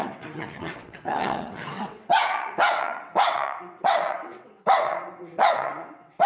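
A dog barking over and over, about eight sharp barks spaced roughly a second apart or less.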